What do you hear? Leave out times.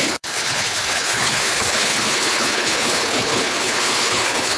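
Märklin H0 model freight train of Ommi51 open wagons rolling over metal track, a steady rolling clatter of small wheels on the rails that grows louder as the train runs close past.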